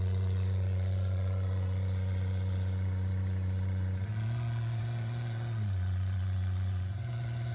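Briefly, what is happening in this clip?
1964 Dodge Dart wagon's engine heard from inside the cabin, running with a steady drone while cruising.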